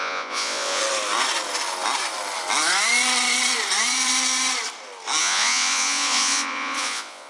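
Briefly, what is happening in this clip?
30.5 cc reed-case two-stroke engine of an MCD Evo3 Ultimate RC buggy, revving up and dropping back again and again as it is driven.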